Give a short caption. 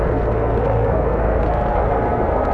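Cessna 172 floatplane's engine and propeller heard from inside the cabin, running with a steady hum.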